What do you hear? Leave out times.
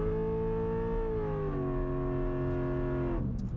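Cammed LS V8 of a 2004 C5 Corvette heard from inside the cabin while driving.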